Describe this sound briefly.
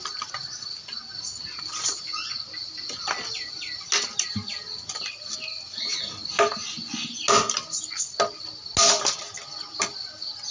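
Dry branches being hacked with a long knife.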